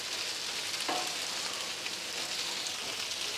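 Cooking oil sizzling on a hot steel flat-top griddle as a metal spatula spreads it across the surface. There is a steady hiss, broken by two short clicks: one about a second in and one near the end.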